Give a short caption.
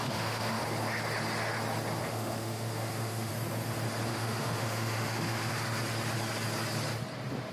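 High-pressure wash lance at a self-service car wash spraying water onto a bicycle, a dense hiss with spattering as the jet hits the frame and wheels, over a steady low hum.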